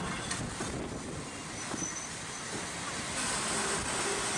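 Heritage railway carriage wheels rolling on the rails with a steady rumble as the steam train runs slowly into a station. A faint high wheel or brake squeal comes in about three seconds in.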